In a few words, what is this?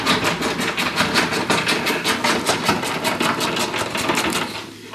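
ratchet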